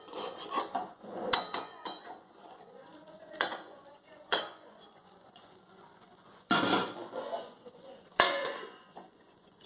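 Metal spatula scraping and clanking in a metal kadai of thick chicken curry, then metal lids and pots clattering as the pan is covered. A series of separate sharp clanks and scrapes, the longest clatter about six and a half seconds in.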